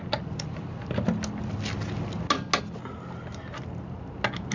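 Half-inch-drive click-type torque wrench clicking on lug nuts set to 100 foot-pounds: sharp metallic clicks in quick pairs, three times, as each nut reaches the set torque.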